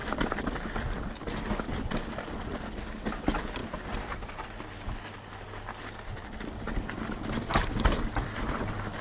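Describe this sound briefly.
Mountain bike riding down a rough dirt and rock trail.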